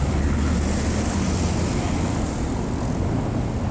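Motorcycle engine running steadily at low speed, an even low hum, with road and wind noise.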